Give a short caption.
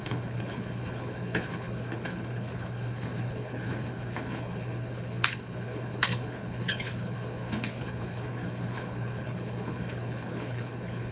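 Steady low hum of the rolled-ice-cream machine's refrigerated cold plate, with a metal spatula clicking and tapping on the steel pan.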